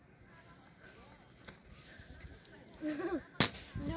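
A single sharp, loud slap close by, about three and a half seconds in, just after a short excited voice.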